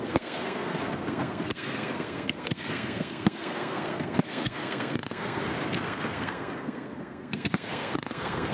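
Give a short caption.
Professional aerial fireworks display: shells bursting in rapid succession, many sharp bangs over a dense, unbroken crackle that barely lets up.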